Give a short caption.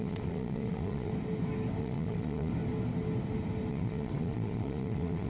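Steady cabin noise inside an Airbus A320neo on the ground: its engines run evenly, giving a low rumble with a steady hum.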